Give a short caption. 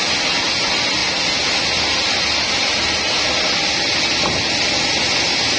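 Band sawmill running, its vertical band saw blade cutting along a teak log.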